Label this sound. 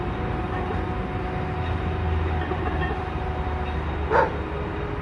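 human grunt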